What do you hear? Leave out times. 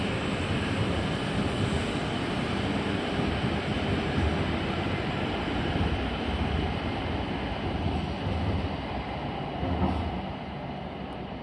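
E5 series Shinkansen running past on the tracks: a loud, steady rumble and rush of wheels and air.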